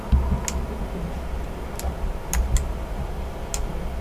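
Sparse, separate clicks from a computer mouse and keyboard, about seven spread over four seconds, over a low steady hum.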